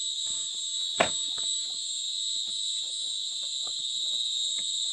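Steady high-pitched chorus of insects, with a few faint ticks and rustles and one sharper knock about a second in.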